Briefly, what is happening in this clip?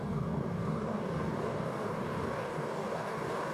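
Homemade turbocharger jet engine on a go-kart running hard with its afterburner lit: a high turbine whine that rises and levels off, under a loud steady rushing exhaust.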